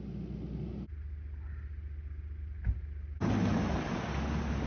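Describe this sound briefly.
Off-road vehicle driving, its engine running under steady road and wind noise.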